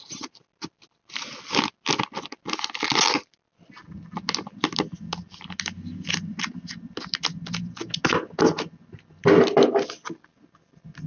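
Plastic card sleeve and rigid toploader rustling, scraping and clicking as a trading card is slid in and handled, in irregular clusters with the loudest scrapes near the end.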